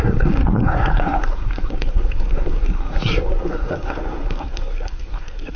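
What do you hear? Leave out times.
Underwater ambience on a coral reef.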